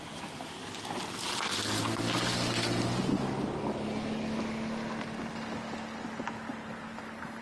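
Sedan driving past close by: its engine and tyres are loudest about one and a half seconds in, with a brief crackle, then ease into a lower steady hum that fades away.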